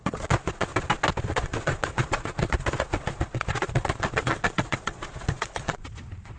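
Fast, repeated strokes of a hand tool chopping and scraping into dry, loose soil, several strokes a second, stopping abruptly about five and a half seconds in.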